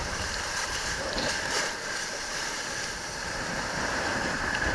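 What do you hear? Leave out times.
Wind buffeting a helmet camera's microphone, mixed with the rush of water as a kiteboard skims fast across the surf: a steady, noisy rushing.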